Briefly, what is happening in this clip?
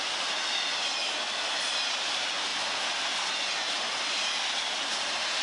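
Florida East Coast Railway freight train's cars rolling past: a steady rush of steel wheels on rail, with a wavering high squeal over it.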